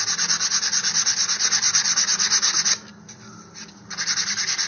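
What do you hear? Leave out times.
120-grit sandpaper rubbed by hand over a plastic model-rocket nose cone, taken by the builder to be probably polyethylene, in rapid, even back-and-forth strokes. The sanding scuffs the surface so paint will adhere.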